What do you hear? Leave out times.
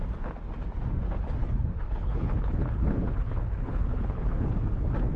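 Riding a fat bike over a snowy trail: a steady low rumble of wind buffeting the microphone and tyres rolling on snow, with scattered sharp clicks and rattles from the bike.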